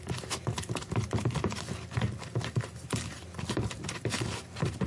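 A kitchen utensil mixing soft yogurt dough in a bowl, making an uneven run of light knocks and taps, a few a second.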